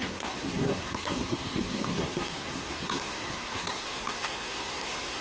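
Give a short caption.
Tennis balls struck by a racket and bouncing on a clay court: a string of sharp pops at uneven intervals.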